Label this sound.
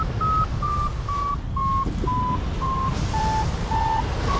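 variometer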